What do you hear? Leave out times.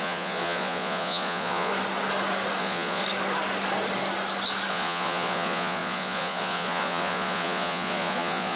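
Radio-controlled touring cars racing on an asphalt track: a steady high hiss and whine of small motors and tyres, with brief rising and falling sweeps as cars pass, over a steady low hum.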